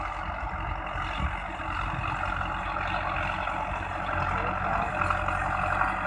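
Belarus 510 tractor's four-cylinder diesel engine running steadily under load while drawing a laser land leveler through dry soil. It grows louder about two-thirds of the way in as the tractor comes closer.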